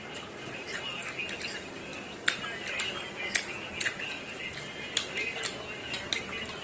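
Close-up wet chewing and lip smacks of someone eating ripe mango slices by hand: a run of short, sharp wet clicks, some louder than others.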